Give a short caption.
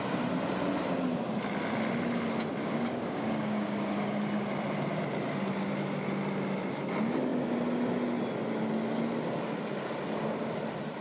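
Freightliner M2-112 box truck's diesel engine pulling away and shifting, its pitch rising and falling.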